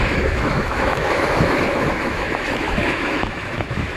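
Water rushing along a water slide chute as a rider slides down it, a steady wash of noise, with a few sharp knocks near the end.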